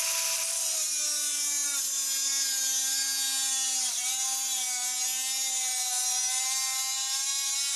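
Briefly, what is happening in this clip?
Angle grinder with a cut-off wheel cutting through a sheet-steel floor-pan panel, a steady high whine whose pitch sags as the wheel bites into the metal.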